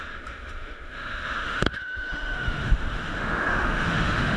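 Steady rush of wind and a light aircraft's engine, growing louder through the second half, with one sharp click about two seconds in.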